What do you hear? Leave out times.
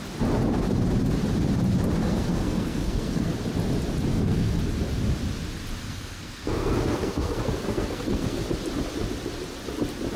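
Thunderstorm: rain falling steadily under long rolls of thunder.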